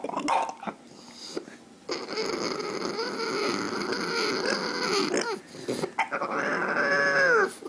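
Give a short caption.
French bulldog making vocal 'talking' sounds.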